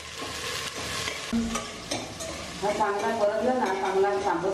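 Sliced onion sizzling in hot oil in a stainless steel pot, with a steel spoon stirring and clicking against the pot. A person's voice comes in over it about halfway through.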